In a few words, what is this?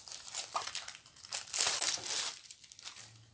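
packaging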